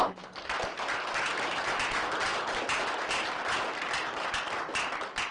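Audience applauding: steady clapping that dies away near the end.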